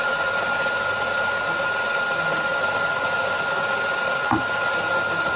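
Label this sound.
coffee grinder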